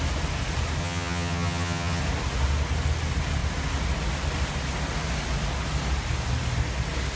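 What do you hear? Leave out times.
Vehicle driving through tall grass, with a steady low rumble under an even hiss.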